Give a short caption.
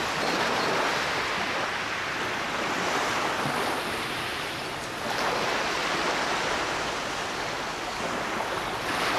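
Small waves of surf washing up over a sandy beach and draining back, a steady rush of foam and water that swells and fades several times.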